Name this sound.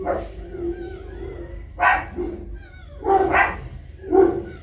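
dog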